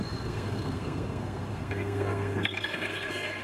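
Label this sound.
sugarcane juicer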